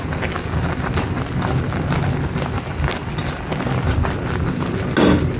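A metal ladle knocks once sharply against a wok of noodle soup about four and a half seconds in, over faint ticking from the soup in the pan.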